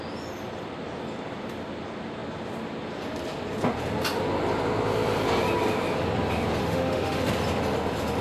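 Mercedes-Benz Citaro G articulated diesel bus idling, echoing under a concrete station roof. About three seconds in there is a sharp click, after which the running grows louder with a steady hum.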